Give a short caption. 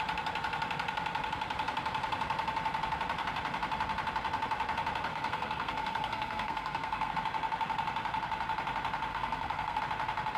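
RFID dry inlay laminating machine running at speed, with a fast, even mechanical rattle and a steady whine.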